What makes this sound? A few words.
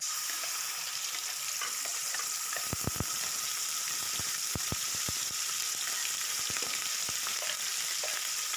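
frying paste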